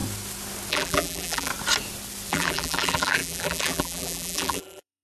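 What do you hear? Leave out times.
Irregular clicks and knocks, some sharp and some duller, over a steady hiss and low hum.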